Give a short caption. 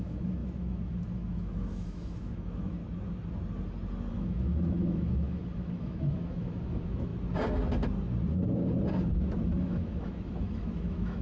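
A lowered Ford Mustang 5.0 V8 idling steadily, heard from inside the cabin as the car creeps forward.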